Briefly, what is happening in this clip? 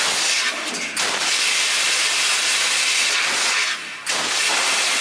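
Fiber laser tube cutter cutting 1 mm galvanized square steel tube: a steady, loud hiss of the cutting jet and spraying sparks.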